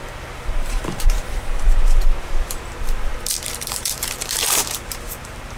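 A trading card pack's foil wrapper being handled and torn open, with the cards inside being handled: dull bumps of handling in the first half, then a burst of crinkling and tearing past the middle.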